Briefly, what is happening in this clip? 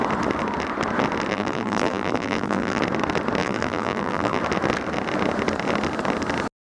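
Wind rushing over a cycling headcam's microphone, mixed with road and traffic noise: a steady hiss with a few brief knocks.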